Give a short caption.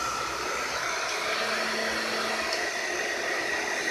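Handheld hair dryer running steadily: a constant rush of blown air with a faint high motor whine.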